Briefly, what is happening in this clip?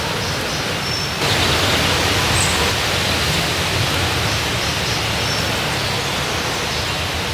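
Outdoor ambient noise through a camera's built-in microphone: a steady hiss over a low rumble.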